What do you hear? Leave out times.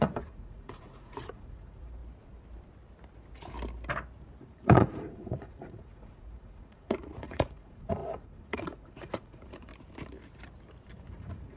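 Book and stationery being handled during annotating: irregular clicks, taps and short rustles.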